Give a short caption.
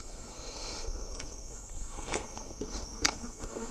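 Steady high-pitched buzzing of insects, with scattered sharp clicks from chewing and fingers picking food off a pan.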